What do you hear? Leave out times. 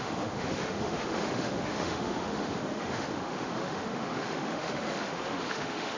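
Gentle surf washing up and back over a sandy beach, with wind buffeting the microphone.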